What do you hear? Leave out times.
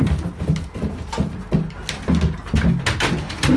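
Empty plastic jerry cans knocking and clattering in quick, irregular bumps as a springer spaniel scrambles over and between them while searching.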